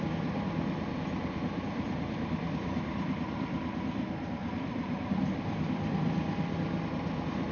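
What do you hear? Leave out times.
Interior of a NABI 40-SFW transit bus heard from the rear seats: the Cummins ISL9 diesel running under way, with the ZF Ecolife six-speed automatic transmission's whine making most of the noise.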